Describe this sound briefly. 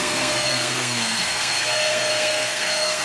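Bagless upright vacuum cleaner running as it is pushed over carpet: a steady motor whine over the rush of suction.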